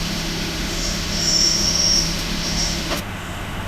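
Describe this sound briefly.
Water sounds, a steady watery hiss with a low hum, and after a cut a few sharp clinks and knocks.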